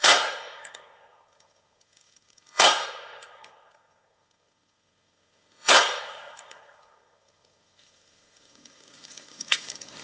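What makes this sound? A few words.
revolver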